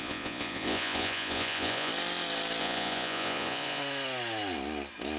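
Husqvarna 181 SE two-stroke chainsaw running hard and cutting through a log round. The engine pitch climbs about half a second in, holds, then sags and falls as the chain takes the load, dropping low near the end.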